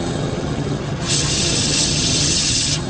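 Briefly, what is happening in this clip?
Airbrush spraying black pre-shading paint in two bursts of hiss.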